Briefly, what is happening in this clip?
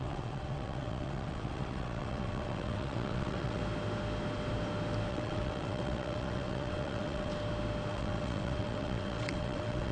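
Forced-air furnace blower running steadily, pulling air through a month-old pleated air filter: an even rush of air with a low hum and a thin steady whine, and a few faint ticks.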